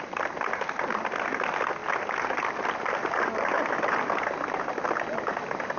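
A crowd applauding: many hands clapping in a dense, irregular patter.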